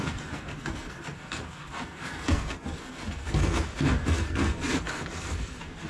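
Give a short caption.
Flexible aluminium foil dryer vent duct crinkling and rustling as it is worked onto a metal vent pipe, with scattered clicks and knocks.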